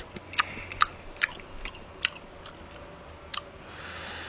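Close-miked chewing: a man chewing a mouthful of jjamppong noodles and fried rice, with wet mouth clicks and smacks about twice a second, then a short breathy hiss near the end.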